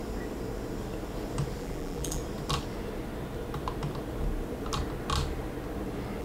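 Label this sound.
computer mouse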